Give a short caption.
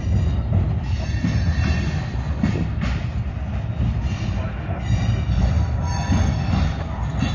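Freight train cars rolling past: a steady low rumble of wheels on rail.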